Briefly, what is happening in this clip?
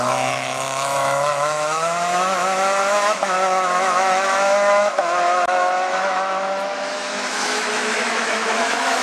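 Hillclimb race cars' engines at full throttle, revving up through the gears. The pitch climbs and drops sharply at each quick gearshift, several times over.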